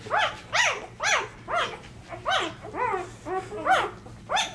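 Two-day-old vizsla puppy crying: a rapid series of short squealing calls, about two a second, each rising and then falling in pitch. These are the distress cries of a newborn puppy separated from its mother and litter.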